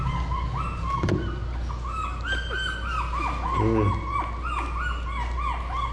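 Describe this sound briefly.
Shih Tzu puppies whimpering: a continuous run of short, high, arched whines overlapping one after another.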